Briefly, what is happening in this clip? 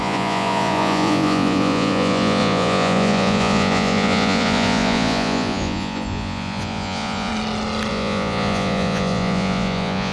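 OS five-cylinder radial glow engine of a 1/5-scale Westland Lysander model plane in flight, running steadily.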